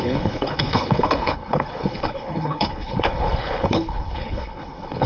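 Irregular knocks and clicks from a landing net and fishing gear being handled in a small inflatable boat, the loudest sharp knock about one and a half seconds in.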